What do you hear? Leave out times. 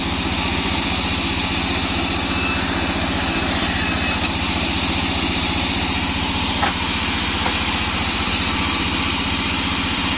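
Large vertical band saw running steadily while teak boards are ripped through its blade.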